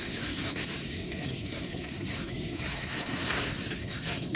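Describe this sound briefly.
Rustling of a salt packet being handled over a box of crushed ice, with salt grains scattering onto the ice.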